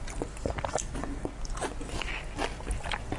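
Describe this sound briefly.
Close-miked eating: a person slurping food and broth out of spicy chili-oil soup and chewing.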